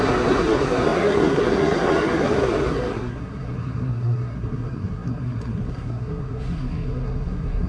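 Motorcycle running along a road at speed, its engine and road noise loud and dense, cutting off suddenly about three seconds in to the quieter low, steady hum of a car's cabin while driving.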